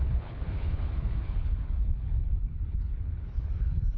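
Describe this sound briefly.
Boeing 727's three JT8D low-bypass turbofan engines on final approach.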